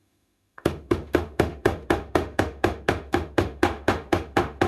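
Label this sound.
mallet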